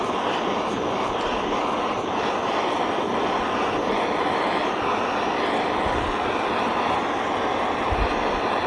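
Handheld gas torch burning steadily with a constant rushing hiss as its flame heats a brass plate to melt tinning fluid into a coat of solder.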